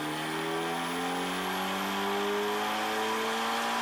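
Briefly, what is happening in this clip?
Hyundai Veloster N's turbocharged 2.0-litre four-cylinder, running an upgraded turbo and ECU tune, making a full-throttle run on a chassis dyno in fourth gear.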